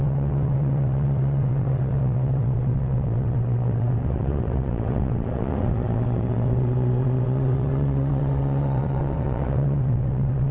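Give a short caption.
Suzuki GSX1250FA's inline-four engine running under way, its pitch dropping and climbing again several times with the throttle and gears, over steady wind and road noise.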